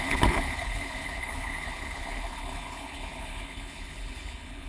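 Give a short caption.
Motorcycle riding at speed: engine and wind rush.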